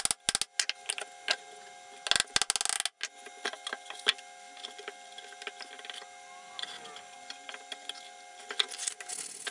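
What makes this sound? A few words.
hammer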